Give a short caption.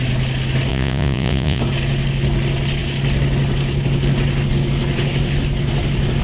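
Class 42 Warship diesel-hydraulic locomotive D821, with twin Maybach V12 engines, running under power as it hauls the train, heard from a coach window behind it over steady rail and wheel noise.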